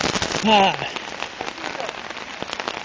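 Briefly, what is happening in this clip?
Steady hiss of rain and muddy floodwater flowing over the ground, peppered with many small crackling ticks.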